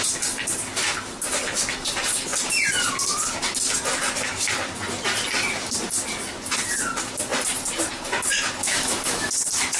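Chihuahua puppy whimpering with a couple of short high whines that fall in pitch, over quick wet clicks and smacks of licking and nibbling at a hand.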